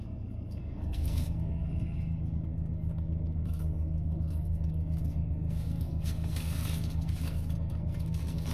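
A parked car's engine idling, heard inside the cabin: a steady low hum with an even pulse that grows louder about half a second in, when a steady low tone joins it.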